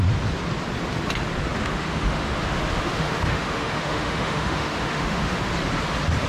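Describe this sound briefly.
Steady rain hiss with a low rumble underneath and scattered faint ticks of drops.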